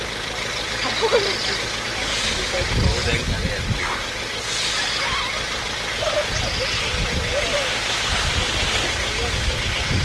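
Vehicle engine running steadily, with loud low rumbles on the microphone about two and a half seconds in and again near the end. Faint voices can be heard.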